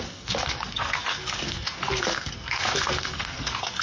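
Hands washing raw chicken feet in water in a stainless steel bowl: water sloshing and splashing in irregular bursts, with short clicks as the feet are rubbed and turned over.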